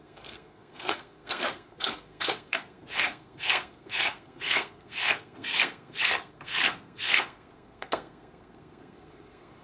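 Hand rasp working wood in even back-and-forth strokes, about two a second, stopping after about seven seconds; one sharp click follows.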